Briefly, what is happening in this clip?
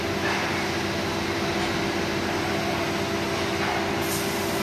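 Automated pallet conveyor and labelling line running with a steady machine hum made of several constant tones.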